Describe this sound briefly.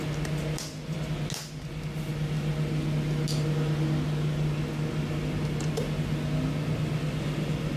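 Scattered sharp plastic clicks and taps as a Toshiba NB200-series netbook keyboard is fitted and pressed into place and the netbook is handled, over a steady low hum.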